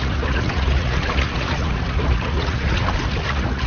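Waterside ambience: a steady low rumble of wind on the microphone, with the soft wash of water and faint scattered small splashes.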